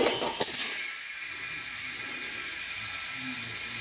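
Compressed air hissing steadily through an air-hose chuck into an ATV tire's inner tube, which is being pumped well past normal pressure to seat the tire bead on the rim. Two brief sharp clicks come in the first second.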